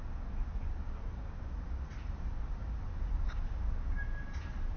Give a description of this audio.
heavy diesel engines move container waggons around, everything is vibrating